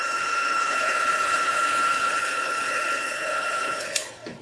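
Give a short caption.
Handheld craft heat tool running, a steady whine over rushing air as it dries the freshly painted card.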